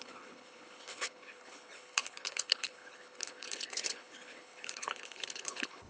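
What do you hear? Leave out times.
Plastic hand-soap pump bottle pressed again and again, clicking in quick runs as it squirts soap into a bowl.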